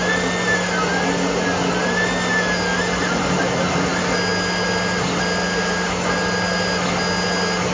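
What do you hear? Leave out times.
Lulzbot TAZ 5 3D printer running a print, its stepper motors whining as the tool head moves.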